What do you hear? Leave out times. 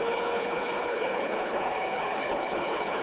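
Electric model trains running on the layout track: a thin motor whine that slowly shifts in pitch, over a steady background din of people.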